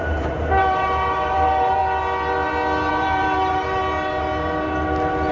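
A locomotive's multi-note chime whistle sounds one long, steady blast. It starts sharply about a second in and holds for nearly five seconds, over the low rumble of the slowly passing train.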